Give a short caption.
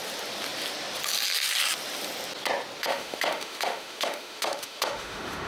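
A steel meat cleaver slicing through a crisp green apple on a wooden chopping block: a series of separate crunchy cuts.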